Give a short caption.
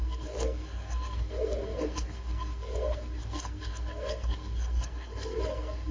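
Electric fan running very quietly.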